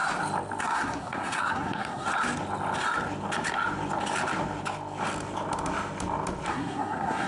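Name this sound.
drain pump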